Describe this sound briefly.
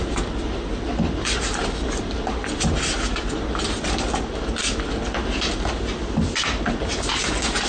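Pages of a Blick presentation book with plastic sleeves being turned one after another: scattered soft rustles and clicks of the sleeves, over a low steady hum.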